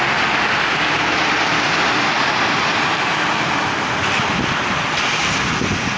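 Pickup trucks driving through a street intersection: a steady rush of tyre and engine noise that slowly fades as they pull away. A few light ticks sound in the second half.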